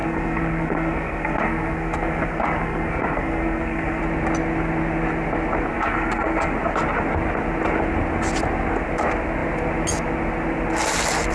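Light clicks and clinks of stainless-steel spoons, forks and knives being set one at a time into the slots of a cutlery case, at irregular intervals over a steady low hum. A brief rustling near the end.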